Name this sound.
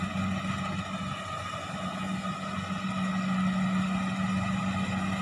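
combine harvester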